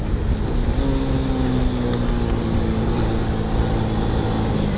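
Motorcycle engine running steadily on the move, its note sinking slowly over a few seconds, with wind noise on the microphone.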